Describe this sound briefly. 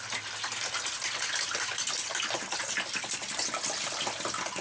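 Water poured from plastic gallon jugs into a plastic storage tub, splashing and glugging, in several pours.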